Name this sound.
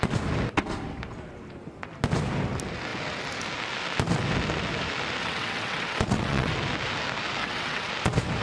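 fireworks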